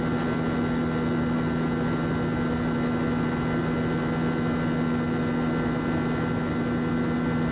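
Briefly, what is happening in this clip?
Steady cabin drone of an Airbus A320 in flight, heard from a seat beside the engine: jet engine hum and rushing airflow, with several steady humming tones over an even roar.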